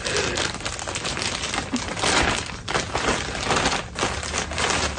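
Clear plastic poly bag crinkling and rustling in the hands as it is worked open to get at a folded t-shirt. There are many quick crackles, and the loudest burst comes about two seconds in.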